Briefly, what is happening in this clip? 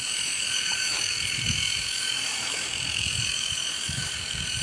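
Kabolite radio-controlled excavator running, a continuous high whine whose pitch rises and falls as it tracks and moves its boom. The whine cuts out briefly a few times.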